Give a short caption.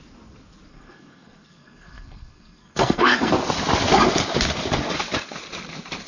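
A compound bow shot.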